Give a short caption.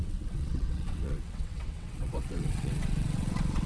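Maruti Suzuki A-Star on the move, its engine and road noise a steady low rumble inside the cabin.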